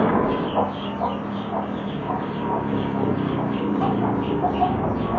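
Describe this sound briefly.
Birds calling in the background.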